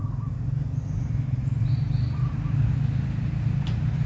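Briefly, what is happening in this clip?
Low steady motor rumble that slowly grows louder, with a few faint short chirps over it.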